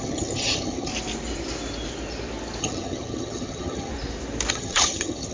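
Steady low outdoor rumble, with a few sharp clicks or snaps near the end.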